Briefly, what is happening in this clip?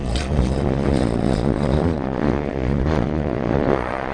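Wind buffeting an action camera's microphone on a paraglider in flight: a loud, steady rumbling rush.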